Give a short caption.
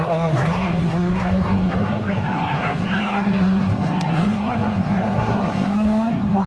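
Several banger-racing cars' engines running and revving together around the track, their pitch rising and falling.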